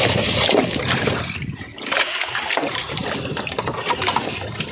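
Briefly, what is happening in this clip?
Sea water splashing and sloshing against a small outrigger boat's hull and bamboo floats, with a few sharp knocks.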